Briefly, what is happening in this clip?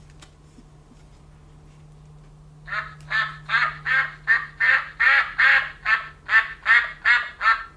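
Recorded sheep bleating, several wavering baas, played through a children's sound book's small speaker.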